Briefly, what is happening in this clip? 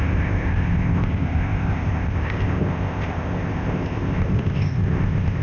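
NJ Transit GP40PH-2B diesel locomotive running as it passes close by, a loud, steady low engine rumble.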